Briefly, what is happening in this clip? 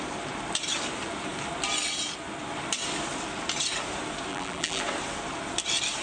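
Chicken pieces frying in a large iron wok (kadai), a steady sizzle.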